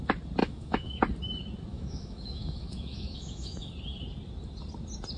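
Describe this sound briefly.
A wooden stick stirring wet flour batter in a carved wooden bowl, with sticky clicking and scraping.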